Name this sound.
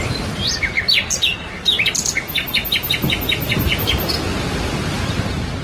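sea waves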